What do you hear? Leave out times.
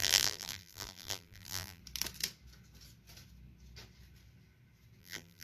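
Foil Pokémon booster pack wrapper crinkling and tearing as it is opened.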